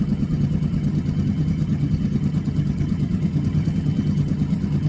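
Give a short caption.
Motorcycle engine running steadily at an even speed, a fast, regular pulse of firing strokes with no revving.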